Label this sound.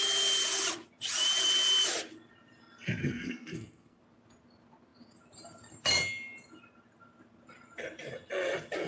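cordless drill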